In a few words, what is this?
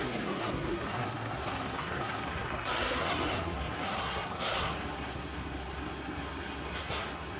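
milking machine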